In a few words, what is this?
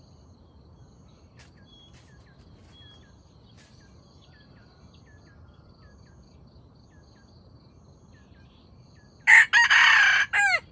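rooster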